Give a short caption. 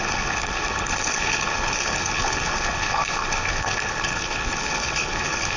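Fingers squeezing and digging into the pulp of halved pink grapefruits: a steady wet crackling and squishing of the bursting juice sacs.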